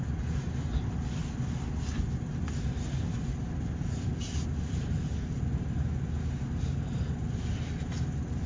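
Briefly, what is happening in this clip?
A steady low rumble throughout, with faint scrubbing of a shop rag being wiped over the car's underside.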